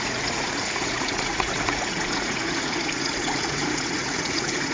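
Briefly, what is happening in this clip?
Steady trickling, rushing sound of running water.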